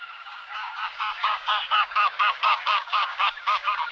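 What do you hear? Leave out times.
A flock of wild geese calling: a dense run of overlapping honks.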